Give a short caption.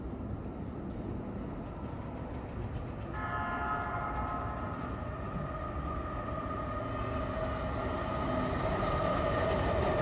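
JR East E257-5000 series electric multiple unit passing through a station without stopping.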